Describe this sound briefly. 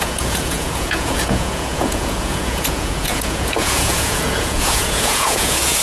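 Small plastic clicks and handling noises from an orange PY21W indicator bulb being fitted into its yellow plastic bayonet bulb holder.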